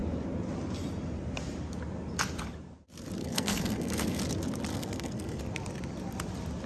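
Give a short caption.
Steady supermarket background noise with scattered clicks and crackles of plastic produce packaging being handled.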